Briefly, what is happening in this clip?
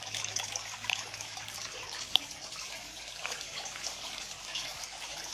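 Water trickling steadily into a fish pond.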